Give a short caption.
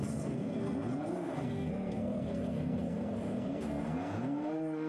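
Side-by-side UTV engines revving hard while churning through deep mud.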